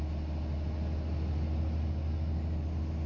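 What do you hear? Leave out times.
Scania L94UB Wright Solar bus's diesel engine working hard under heavy throttle, heard from inside the saloon.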